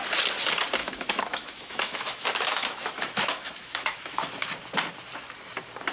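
A bag rustling as it is handed over and handled, with irregular rustles and a few light clicks and knocks of people moving about.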